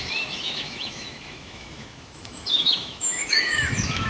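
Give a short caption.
Several small songbirds singing and calling.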